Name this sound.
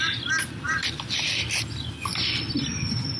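birds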